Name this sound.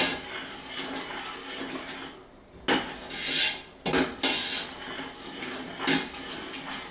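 pot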